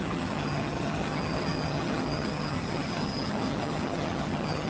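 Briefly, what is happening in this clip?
Shay geared steam locomotive rolling slowly past close by, its wheels grinding on the rails with a thin, intermittent high squeal of flanges on curving track and a clatter from the geared trucks.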